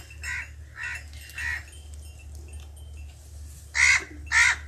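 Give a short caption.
Crows cawing repeatedly in short calls.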